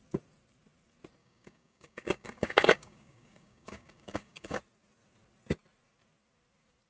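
Cardboard mailer box being handled and opened: scattered light knocks and short scraping, tearing rustles of cardboard, loudest about two and a half seconds in.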